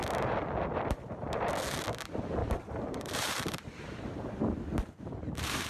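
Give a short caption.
Consumer aerial fireworks bursting overhead.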